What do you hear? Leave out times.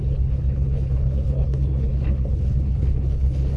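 Off-road 4x4's engine running low and steady as the vehicle crawls over a rocky trail.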